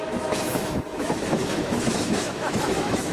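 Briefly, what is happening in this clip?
Passenger train heard from aboard a car: a steady rumble and clatter of wheels on the rails.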